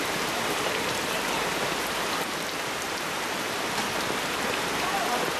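Steady rain falling on wet ground and puddles, an even hiss of many drops.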